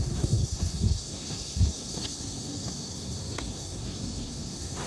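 A steady, continuous chorus of insects, crickets or cicadas, buzzing at a high pitch. A few low splashes of water come in the first two seconds.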